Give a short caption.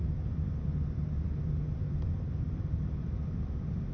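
Steady low rumble inside the cabin of a Boeing 787 airliner moving on the ground, its engines running at low power.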